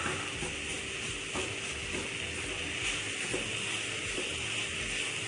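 Grated radish stuffing sizzling in oil in a non-stick kadhai while a spatula stirs it, as the radish's water cooks off. A sharp spatula scrape just after the start, then a steady sizzle with a few soft stirring scrapes.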